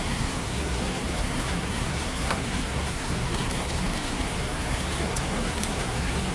Ascolto il tuo cuore, città, I listen to your heart, city. Several chapters **SCROLL DOWN FOR ALL RECORDINGS** - Rainy Sunday with swallows in the time of COVID19 Soundscape
"Rainy Sunday with swallows in the time of COVID19" Soundscape
Chapter L of Ascolto il tuo cuore, città, I listen to your heart, city.
Sunday April 19th 2020. Fixed position on an internal terrace at San Salvario district Turin, fifty days after emergency disposition due to the epidemic of COVID19.
Start at 5:15 p.m. end at 6:15 p.m. duration of recording 01:00:00.